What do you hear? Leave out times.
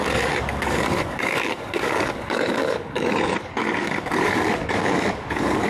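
Skateboard wheels rolling on concrete with many sharp clacks and knocks of the board on the ground and steps.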